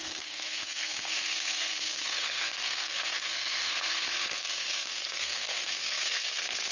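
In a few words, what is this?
food preparation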